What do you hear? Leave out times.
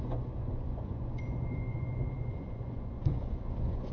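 Ford Ranger Raptor pickup driving slowly on a rough dirt road, heard from inside the cabin: a steady low engine and road rumble with occasional sharp knocks and rattles over bumps.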